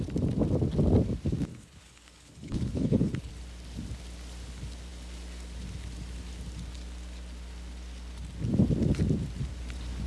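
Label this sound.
wind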